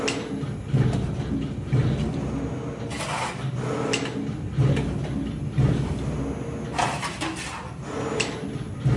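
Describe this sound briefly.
RONGWIN RWA05-1400PC1 full-servo CNC panel bender running through a bending cycle.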